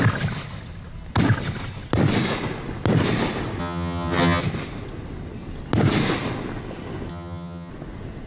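Display fireworks bursting overhead: seven loud booms at uneven intervals, each trailing off in an echo, with a fainter pop between the last two.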